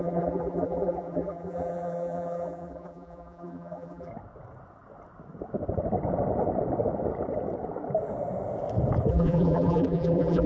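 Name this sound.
underwater ambience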